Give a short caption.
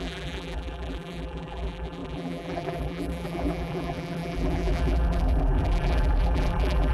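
Double-deck electric commuter train approaching and passing through the station without stopping.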